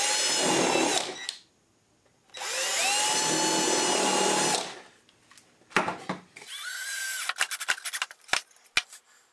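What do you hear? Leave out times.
Cordless drill boring pilot holes in the wooden box pieces.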